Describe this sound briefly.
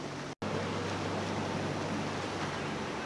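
Outboard motors of center-console fishing boats running at speed through choppy inlet water, their drone mixed with the rush of hull spray and wake.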